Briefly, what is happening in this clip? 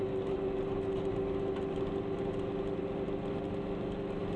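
Goggomobil's air-cooled two-stroke twin engine running at a steady cruise, heard from inside the small car's cabin together with road noise.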